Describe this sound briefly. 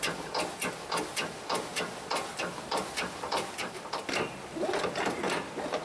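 Motorcycle drive chain on a rear sprocket clicking as the wheel is turned.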